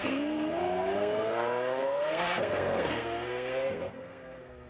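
A car engine accelerating hard: its pitch climbs steadily for about two and a half seconds, drops sharply, climbs again for about a second, then falls away.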